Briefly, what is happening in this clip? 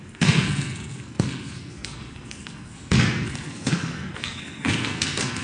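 A soccer ball being kicked and bouncing on a hard gym floor: a string of thumps.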